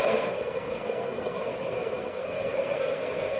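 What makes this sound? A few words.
oil burner stove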